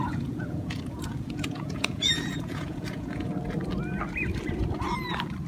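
Gulls calling overhead: a few short, high calls that bend in pitch, the loudest about two seconds in, over a steady low rumble.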